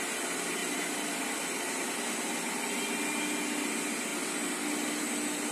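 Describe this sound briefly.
High-speed tissue-paper slitting machine running: a steady, even machine noise with a few faint steady tones in it.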